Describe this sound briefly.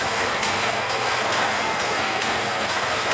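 A vintage Marvel power hacksaw and a Harbor Freight horizontal bandsaw both running under power, cutting 1½ by ⅛ inch angle stock: a steady, continuous mechanical noise of motors and blades, with faint repeating clicks from the machinery.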